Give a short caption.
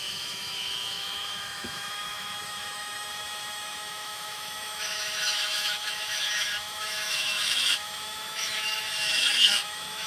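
Handheld rotary tool spinning up with a rising whine.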